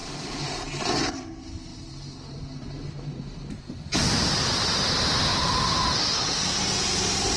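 Nitrous-oxide/methanol liquid bipropellant rocket engine on a static test stand: a steady hiss, then about four seconds in the engine lights and fires loudly and steadily for about five seconds before cutting off suddenly. The engine went out because methanol pressure fell below chamber pressure, stopping fuel flow to the combustion chamber.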